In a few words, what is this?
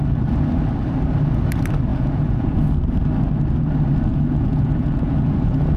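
bicycle tyres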